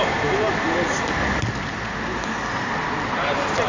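Open-air pitch ambience of players calling out during a football match, with one sharp thud of a ball being kicked about one and a half seconds in.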